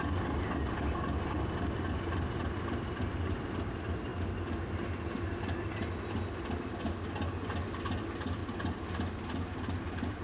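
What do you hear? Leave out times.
Class 37 diesel locomotive moving slowly.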